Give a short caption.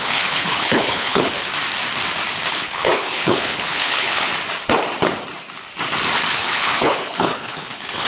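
Fireworks going off.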